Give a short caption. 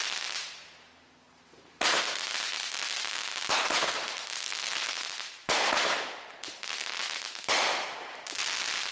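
Fireworks going off in quick succession: one bang.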